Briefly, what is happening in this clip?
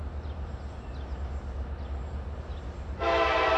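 Diesel locomotive horn on NYS&W SD70M-2 4066 sounding three blasts.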